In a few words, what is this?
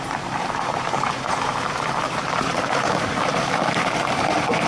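tyres on gravel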